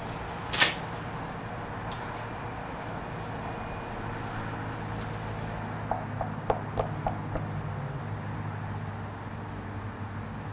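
Knuckles rapping on a front door, about six quick knocks some six seconds in, over a steady low hum. A short, sharp hiss about a second in is the loudest sound.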